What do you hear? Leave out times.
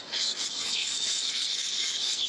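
Insects trilling steadily on one high note, with scattered short high chirps over a constant hiss.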